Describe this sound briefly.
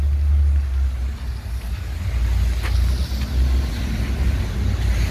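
City street ambience outdoors: a steady low rumble.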